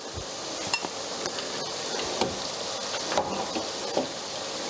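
Batter-coated potato fritters sizzling as they deep-fry in hot oil in a pan. A metal slotted spoon clinks against the pan several times as the fritters are lifted out.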